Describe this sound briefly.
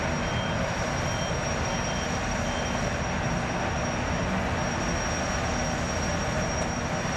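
Jetfoil's gas turbines running at the pier: a loud, steady rush with a thin, steady high whine over it.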